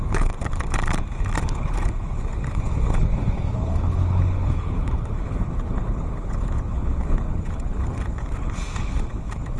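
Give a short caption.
Bicycle riding along a road in traffic: a steady rumble of wind and road noise on the microphone, broken by scattered short clicks and rattles, with car traffic around.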